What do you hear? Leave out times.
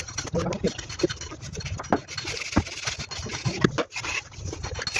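Mason's steel trowel scraping and rubbing wet cement plaster in a run of short, uneven strokes and taps, with voices in the background.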